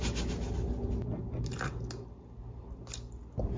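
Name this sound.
spice grinder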